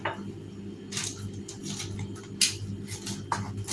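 Aluminium foil crinkling and a utensil scraping on a foil-lined baking tray as crumb-crusted baked chicken pieces are lifted off it: a string of short, crisp rustles and scrapes at irregular intervals, over a steady low hum.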